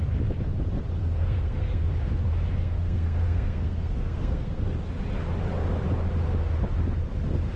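Motorboat engine running steadily under way, a constant low drone, with wind buffeting the microphone and water rushing past the hull.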